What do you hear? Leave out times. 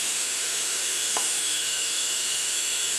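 Small radio-controlled toy helicopter flying: a steady high-pitched whir from its electric motors and spinning rotors.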